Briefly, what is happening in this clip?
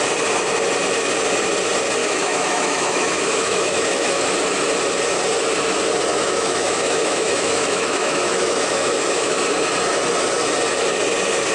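Handheld hair dryer blowing steadily on a freshly painted acrylic canvas.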